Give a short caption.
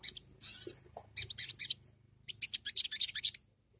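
Small songbird singing in repeated bursts of rapid, high twittering, with short pauses between phrases.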